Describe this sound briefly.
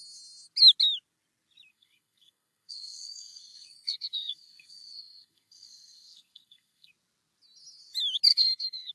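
Skylarks at the nest.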